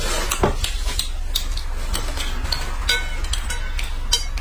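Chopsticks and a spoon clinking and tapping against noodle bowls, one of them metal, in scattered short clicks, a few with a brief ring, over a steady low hum.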